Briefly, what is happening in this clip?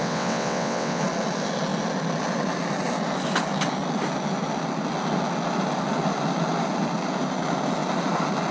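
Handheld gas torch flame burning with a steady hiss, heating a wire grill leg so it can be bent without snapping.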